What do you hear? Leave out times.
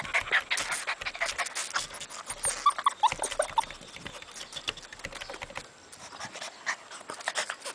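A puppy panting and snuffling close to the microphone, with a steady run of scratchy clicks and rustles as it noses and paws at the camera.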